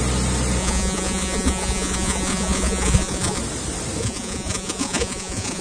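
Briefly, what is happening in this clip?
Sugar mill machinery running: a loud, steady noise with a low hum and a steady mid-pitched tone.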